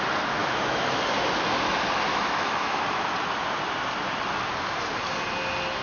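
Steady street noise with road traffic, an even hiss with no single event standing out. Faint brief high tones sound near the start and again near the end.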